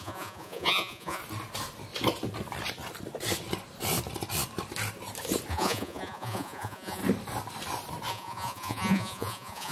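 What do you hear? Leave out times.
English bulldog playing with a rubber hamburger toy: the dog's own sounds mixed with many short knocks and clicks from the toy and its paws on the floor mats.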